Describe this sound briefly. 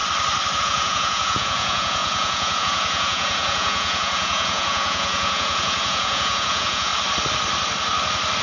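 Vertical bandsaw sawmill running and sawing short logs as they are pushed through the blade: a steady high whine with a constant hiss.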